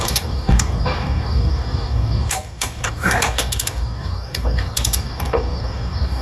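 Ratchet of a torque wrench clicking in short runs as cylinder head bolts on a Jeep 4.0 inline-six are pulled down. A short falling creak under load comes near the start and again about midway.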